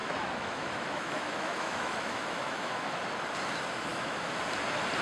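Steady wash of surf and waves, an even hiss that grows a little louder near the end.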